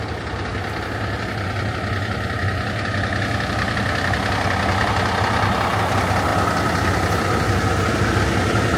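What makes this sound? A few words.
truck engine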